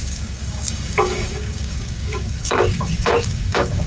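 Burger buns toasting in ghee on a hot iron tawa with a faint sizzle, broken by a few sharp clicks and knocks of a utensil against the pan, the loudest near the end.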